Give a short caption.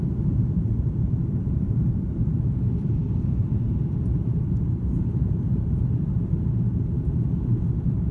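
Steady deep rumble of an Airbus A330-300's cabin in flight: the noise of its Rolls-Royce Trent 700 engines and the air rushing past the fuselage, heard from a window seat.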